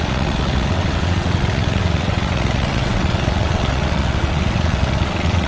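Diesel engine of a truck-mounted crane running steadily with a low, even hum.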